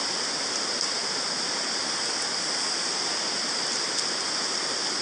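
Steady rushing hiss, with a faint click about a second in and another about four seconds in.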